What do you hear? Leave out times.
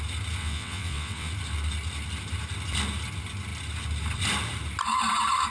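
B-Mod dirt-track race cars idling in the pit line.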